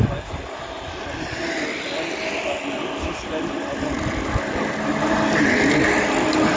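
A long column of bicycles approaching, the hum of their tyres on asphalt growing steadily louder, with riders chatting faintly among themselves.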